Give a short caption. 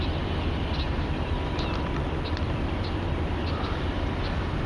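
Small birds chirping, many short high chirps and a few quick sliding notes, over a steady low rumble.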